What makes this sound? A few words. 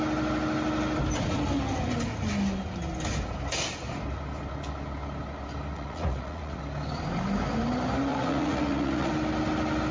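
garbage truck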